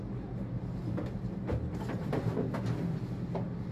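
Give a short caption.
Construction-site noise.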